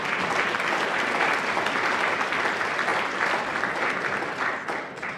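Audience applauding: dense, even clapping that fades out near the end.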